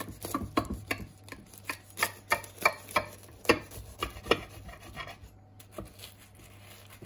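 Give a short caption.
Knife cutting through a baked puff pastry pie lid.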